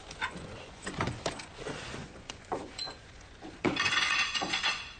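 Kitchenware being handled: scattered clicks and knocks, then a louder clattering rattle of clinking metal or glass about three and a half seconds in that lasts about a second.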